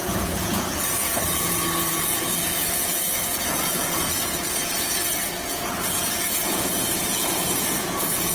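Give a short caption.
Hydraulic metal-chip briquetting press and its chip conveyor running: a steady motor hum under a dense mechanical noise that changes character a few times.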